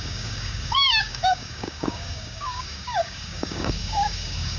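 A nursing puppy squeals once, loud and arching up and down in pitch, about a second in, then gives a shorter lower squeak and a few faint whimpers.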